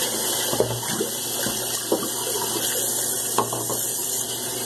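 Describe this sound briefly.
Bathroom tap running into a sink.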